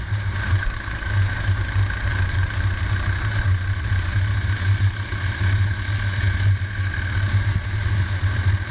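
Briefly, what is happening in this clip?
Racing kart engine heard on board at race pace, running continuously, with its level wavering as the throttle opens and closes through the corners.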